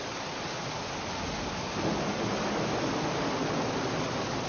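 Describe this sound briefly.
Iguazu Falls' torrents of water rushing and crashing in a loud, steady roar. The roar changes abruptly a few times.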